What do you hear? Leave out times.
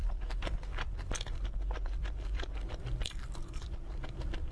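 Close-miked chewing and biting of soft red-wrapped rolls, with dense wet clicking mouth sounds, over a steady low hum.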